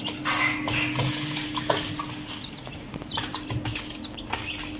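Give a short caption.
An Aseel hen and broiler chicks scratching and pecking in sawdust on a cardboard box floor: scattered taps and rustling, with a few brief high peeps from the chicks. A steady low hum runs underneath.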